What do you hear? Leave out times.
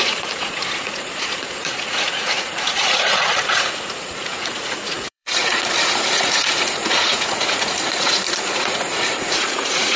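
Dry leaf thatch rustling and crackling as it is handled and laid onto a bamboo roof frame, with scattered light clicks and taps.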